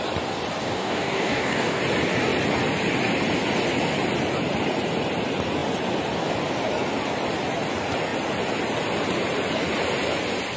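Ocean surf breaking on a sandy beach: a steady wash that swells a little and eases near the end.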